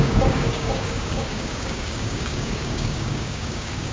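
Rain falling, with a low rumble of thunder in the first second, slowly fading out.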